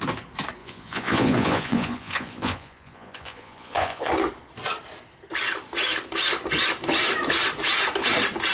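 Plastic parts of a food processor being fitted together: knocks and clunks as the work bowl and S-blade are set in place, then a steady run of quick clicks, about four a second, as the bowl is worked onto the base.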